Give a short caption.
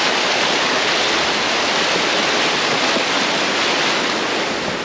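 Rushing creek water and splashing as a Jeep fords a fast, muddy stream.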